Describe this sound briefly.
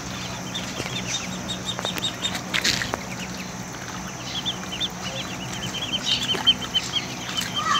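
Muscovy ducklings peeping: a soft, continual string of short, high cheeps.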